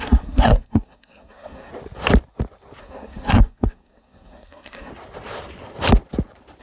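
Hatchet chopping into a small tree trunk: four sharp chops a second or two apart, each with a rustle as it swings in and a small knock after.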